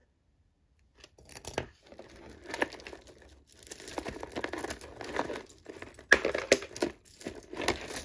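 A bag crinkling and rustling in bursts, starting about a second in, as hands rummage through tangled jewelry inside it.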